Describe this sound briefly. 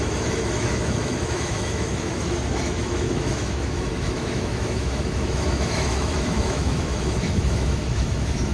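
Train running on the rails: steady rolling wheel noise with a faint high-pitched wheel squeal.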